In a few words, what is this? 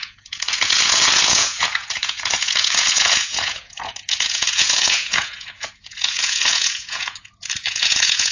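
clay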